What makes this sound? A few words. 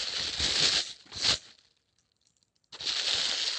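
plastic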